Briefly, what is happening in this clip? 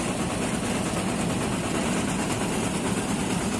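New Holland TC5070 combine harvester running with its wheat header in alfalfa: a loud, steady drone of diesel engine and machinery, with an unbroken hum.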